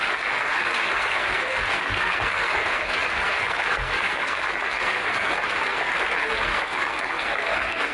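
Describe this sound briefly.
Steady applause from a seated audience, many hands clapping in an even, dense patter that echoes in a large sports hall.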